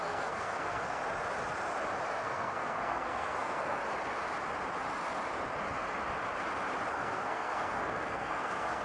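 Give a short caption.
Twin jet engines of an Airbus A320-family airliner at takeoff power during the takeoff roll and climb-out: a steady, loud rushing noise.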